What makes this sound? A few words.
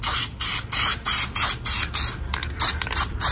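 spray can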